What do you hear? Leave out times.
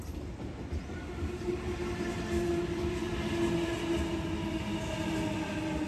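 Electric suburban train approaching and running in: a run of sharp clicks from the wheels on the track.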